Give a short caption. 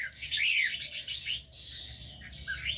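Many small aviary birds chirping and twittering together in a dense, continuous chorus of high chirps.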